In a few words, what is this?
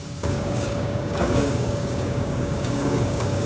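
pneumatic machine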